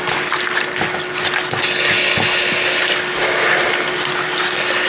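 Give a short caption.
Wet fabric being kneaded and pressed down by gloved hands in a metal bowl of dye liquid: faint, irregular squishing and sloshing with small clicks.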